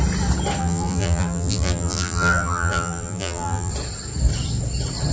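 Outdoor ambience: a steady high-pitched insect drone, over a low rumble, with a couple of faint knocks about one and a half seconds in.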